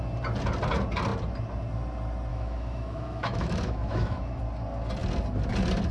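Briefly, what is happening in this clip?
Excavator's diesel engine running steadily under digging load, with several short clanks and scrapes as the bucket works the ditch.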